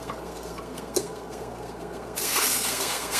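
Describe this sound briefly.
Pieces of baked crumble topping scraped and slid off a metal sheet pan into a casserole dish.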